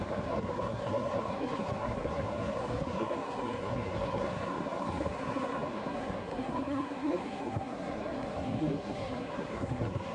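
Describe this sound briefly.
Turboprop engines of a De Havilland Canada Dash 8-400 taxiing: a steady drone with a held whine over it.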